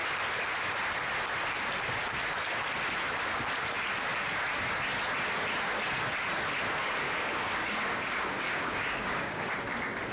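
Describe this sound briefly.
A large theatre audience applauding.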